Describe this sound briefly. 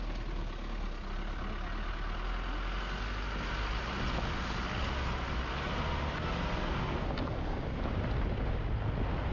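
A jeep driving along a rough gravel mountain road: a steady rumble of engine and tyres on gravel.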